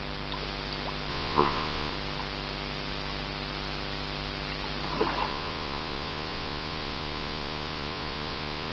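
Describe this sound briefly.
Kayak paddling heard from a camera fixed to the hull: scattered soft knocks and light splashes at irregular intervals as the paddle dips and bumps the kayak, over a steady low hum.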